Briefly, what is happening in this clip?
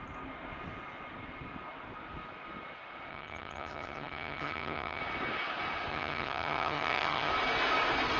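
Airbus A321neo's turbofan engines at take-off power during the take-off roll and lift-off.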